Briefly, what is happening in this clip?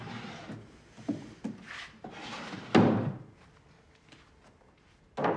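Rummaging in a wooden sideboard: a drawer sliding and objects shuffled and knocked about.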